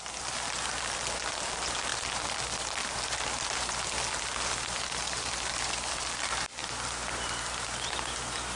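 Rain pattering on a tarp shelter overhead: a steady, dense run of small drop ticks.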